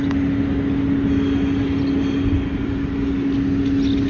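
A steady motor hum at one unchanging pitch over a low rumble.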